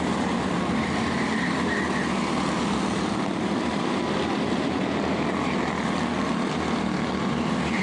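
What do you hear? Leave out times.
A pack of quarter midget race cars with small Honda engines running hard around the track, a loud steady engine drone from several cars at once.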